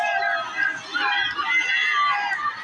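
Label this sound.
crowd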